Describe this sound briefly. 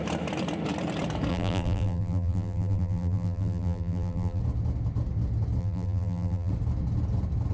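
A Pro Mod 1967 Mustang drag car's V8 running at a steady speed, without revving.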